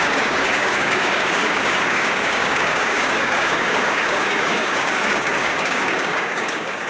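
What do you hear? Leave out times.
A large seated audience applauding steadily.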